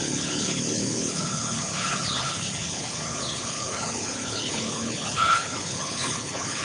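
Outdoor ambience: a steady low rumble with birds chirping now and then, one chirp standing out about four and a half seconds in.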